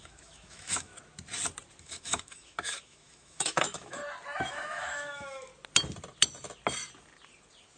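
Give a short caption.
Large kitchen knife chopping galangal and garlic on a chopping board: sharp, irregular chops with pauses between.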